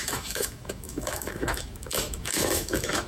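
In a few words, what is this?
paper wrapping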